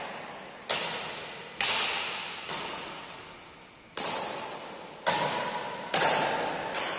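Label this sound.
badminton racket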